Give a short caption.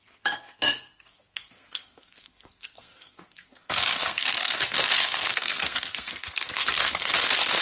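Eating rice by hand.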